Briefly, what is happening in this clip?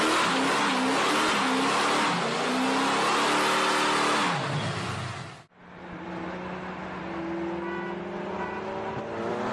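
A car engine held at high revs during a tyre-smoking burnout.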